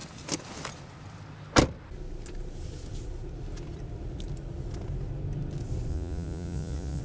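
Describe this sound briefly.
Small clicks and a jangle of keys.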